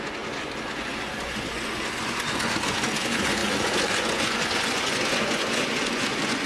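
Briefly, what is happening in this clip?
Model train, a steam-outline locomotive hauling goods vans, running over the track and pointwork with a rattling clickety-clack of wheels on rail joints.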